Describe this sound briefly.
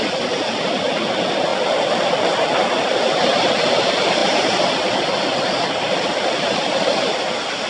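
Steady rush of wind over the microphone of a handlebar-mounted camera on a road bike riding fast on a paved road, with tyre noise beneath.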